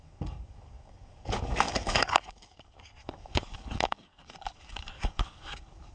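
Handling noise from a camera being picked up and moved around: rustling of fabric against the microphone with a dense patch of crackling about one and a half seconds in, then scattered sharp clicks and knocks against the wooden frame.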